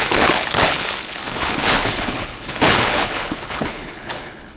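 Plastic bubble wrap crinkling and crackling as it is handled and pulled off a package, in irregular surges that die down near the end.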